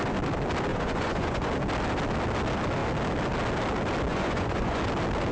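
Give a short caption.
Strong wind blasting across the microphone: a loud, unbroken rushing rumble, heaviest in the low end, that overloads the recording.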